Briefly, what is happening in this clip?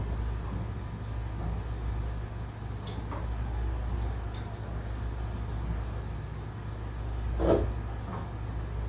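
Scattered light clicks and knocks of pliers on PVC plumbing fittings being worked on a plastic drum, over a steady low hum.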